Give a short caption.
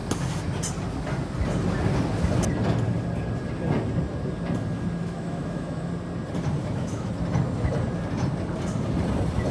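Dorayaki pancake production line running: a steady hum of conveyor belts and drive motors.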